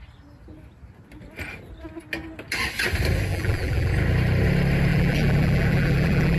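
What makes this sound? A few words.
tractor engine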